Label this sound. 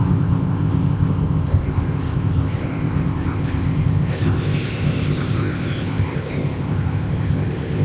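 vehicle engine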